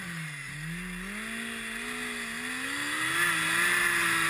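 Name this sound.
snowmobile engine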